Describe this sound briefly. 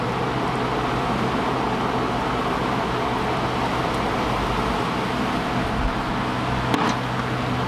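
Old wooden lapboard siding being pried off a shed wall with a flat pry bar.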